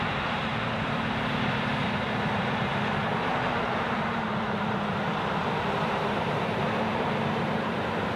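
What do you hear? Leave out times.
Versatile 620 DeltaTrack tracked tractor's diesel engine running steadily under load while it pulls a high-speed disc through corn stalks. The engine drone sits under a steady rushing noise from the disc working the soil.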